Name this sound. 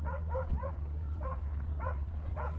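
dog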